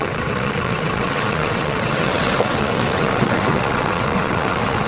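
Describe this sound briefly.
Reversing alarm of a JCB 2CX backhoe loader beeping in a steady on-off pattern over its running diesel engine.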